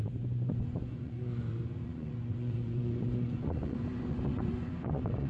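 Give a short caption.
Claas Jaguar 870 forage harvester running steadily while chopping grass, a constant droning hum, with the engine of the tractor and trailer driving alongside.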